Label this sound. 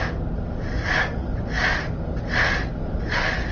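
dog brush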